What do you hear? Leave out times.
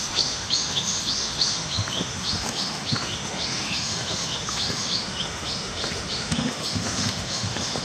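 Forest creature chirping.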